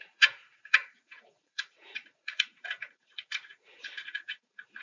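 Small metallic clicks of a hex key working screws into a metal mounting bracket: two sharper clicks in the first second, then a run of faint, irregular ticks.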